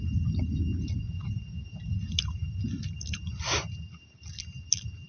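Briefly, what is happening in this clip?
Close-up chewing of a big mouthful of rice eaten by hand, with wet smacks and clicks from the mouth.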